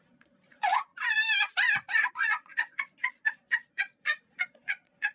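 Domestic fowl calling: a warbling call about half a second in, then a steady run of short clucks at about three a second.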